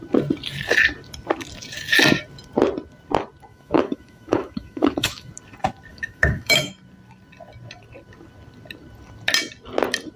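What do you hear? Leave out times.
Close-up biting and chewing of crumbly grey clay-like lumps: irregular crunches, some sharp and loud.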